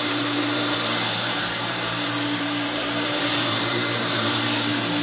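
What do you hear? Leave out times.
Hoover Turbopower vacuum cleaner running with a steady motor whine.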